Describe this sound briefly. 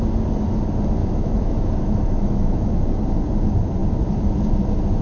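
Steady low rumble of a car being driven on city streets, heard from inside the cabin: engine and tyre noise.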